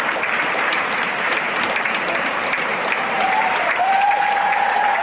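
Theatre audience applauding steadily for dancers taking their curtain-call bows, a dense crackle of many hands clapping. From about three and a half seconds in, a long held shout from the audience rises above the applause.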